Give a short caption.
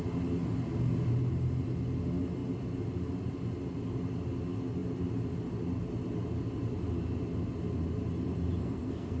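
ATR twin-turboprop airliner's engines and propellers running at taxi power, heard from inside the cabin: a steady low drone with a faint steady whine over it.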